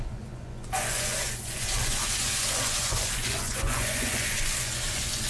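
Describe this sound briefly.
A few knocks and clinks.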